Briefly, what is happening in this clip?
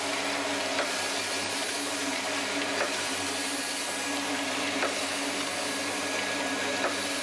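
Automatic rotary vial powder filling, plugging and capping machine running: a steady motor hum and whir, with occasional light clicks from the indexing mechanism and vials.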